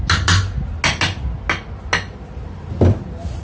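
Small hammer tapping a ceiling fan's metal motor housing into place after a bearing change: seven sharp metallic knocks at uneven intervals, the last, about two and a half seconds in, heavier and deeper.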